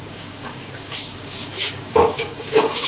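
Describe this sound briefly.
Soaked rice scraped by hand from a bowl into a plastic blender jar.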